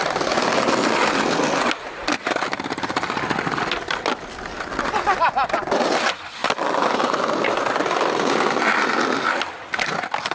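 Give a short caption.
Skateboard wheels rolling over tiled paving, broken by about a dozen sharp wooden clacks from tail pops and landings.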